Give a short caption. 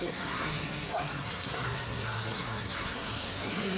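Outdoor ambience: scattered short bird calls over a faint steady high insect chirring, with a low hum underneath.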